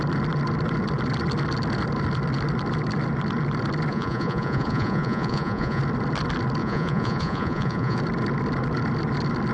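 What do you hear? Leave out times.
A boat's engine running steadily at constant speed, with an even hum and no change in pitch or level.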